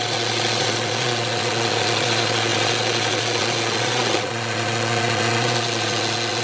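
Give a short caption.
Belt-driven wood lathe running steadily, its electric motor humming, while a hand-held turning tool cuts into the spinning wood blank.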